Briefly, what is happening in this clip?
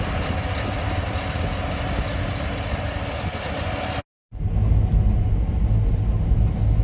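Gleaner S77 Super Seven combine running under load as it picks up swathed oats.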